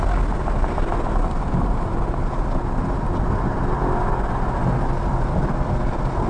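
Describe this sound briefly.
Chevrolet Camaro ZL1 1LE's supercharged 6.2-litre V8 driven hard around a race track, with heavy wind and tyre noise.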